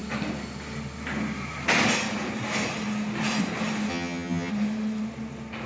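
SANY hydraulic excavator's diesel engine running under load with a steady drone, while the bucket scrapes and digs through broken rock and mud at the bottom of a well pit. There are several scraping bursts, the loudest about one and a half seconds in.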